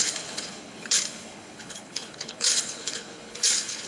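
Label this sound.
thurible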